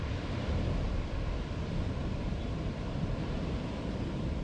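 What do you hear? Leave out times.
Wind buffeting the microphone in a steady, uneven rumble, over the wash of choppy river water.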